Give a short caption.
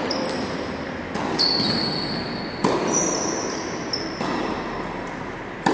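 Tennis rally.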